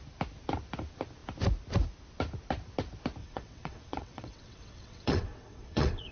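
Quick footsteps on wooden stairs, about four steps a second, then two loud knocks of a metal door knocker on a door.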